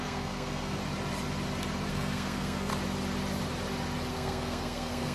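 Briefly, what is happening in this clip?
Truck engine idling, a steady low drone that does not change.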